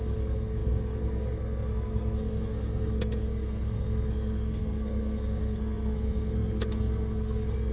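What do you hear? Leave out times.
Concrete mixer truck's diesel engine idling steadily.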